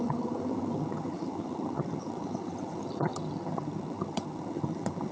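A football being kicked: a sharp thud about three seconds in, with a few fainter knocks and clicks before and after it over outdoor background noise.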